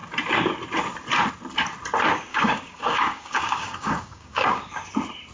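Cattle shifting and feeding in straw beside a plastic feed tub: a dozen or so short, irregular rustles and knocks.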